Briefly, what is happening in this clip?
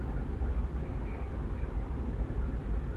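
Low, steady background noise with no distinct events: room tone and microphone hiss, heaviest in the low rumble.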